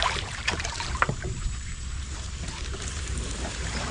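Sea kayak paddling: the paddle blades dipping and splashing, water dripping off them in several short splashes over a steady wash of moving water.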